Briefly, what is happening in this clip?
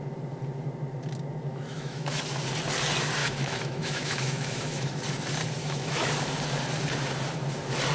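Rustling and knocking of a padded sleeping bag or down jacket and camping gear being shifted around inside a car, many short handling noises over a steady low hum.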